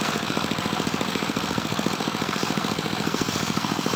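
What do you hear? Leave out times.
Engine-driven homemade circular sawmill running steadily while a teak log is fed through its blade.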